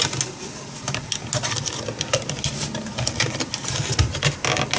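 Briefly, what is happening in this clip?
Typing on a Poqet PC pocket computer's small keyboard: irregular key clicks, with a few sharper, louder keystrokes among them.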